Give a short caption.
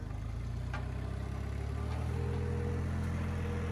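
An engine running steadily throughout.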